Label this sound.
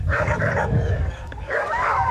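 dog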